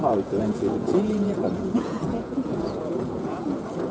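Hoofbeats of a pair of horses trotting and pulling a carriage, with people talking over them.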